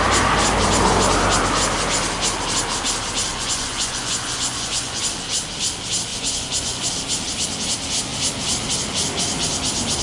Jianxing Rd., Jhiben - Cicadas sound
Cicadas sound, Traffic Sound, Very hot weather
Zoom H2n MS + XY